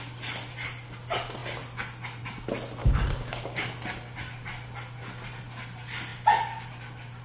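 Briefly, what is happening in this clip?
Puppies playing on a tile floor: scuffling and panting.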